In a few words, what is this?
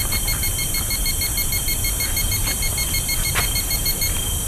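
pinpointer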